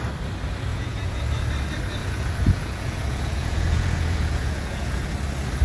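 Street ambience: a steady low rumble of road traffic. A sharp low thump about two and a half seconds in, and a smaller one near the end.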